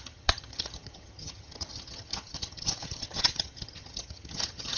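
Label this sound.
card pack wrapper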